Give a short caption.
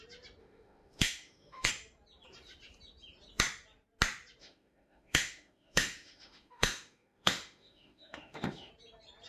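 A heavy cleaver is struck again and again on the back of a knife blade, driving it through a large fish head.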